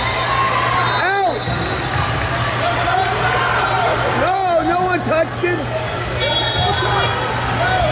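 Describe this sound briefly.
Indoor volleyball gym during play: athletic shoes squeaking on the sport-court floor and volleyballs being struck and bouncing.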